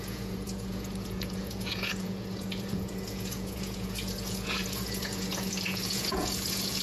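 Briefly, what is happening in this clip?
Chicken frying in hot oil in a skillet: a sizzling hiss full of small crackles that grows gradually louder.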